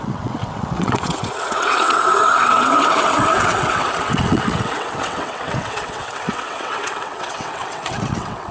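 Electric mountain bike's 10,000 W dual hub motors whining as the bike pulls away up a steep dirt climb. The whine swells about one and a half seconds in and then fades as the bike moves off, with a few low thumps in the background.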